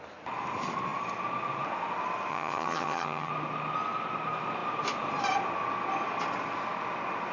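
A distant emergency siren holds one long, slowly wavering tone over city traffic. A few short metal clunks come from a clothes-donation bin's drop chute being worked.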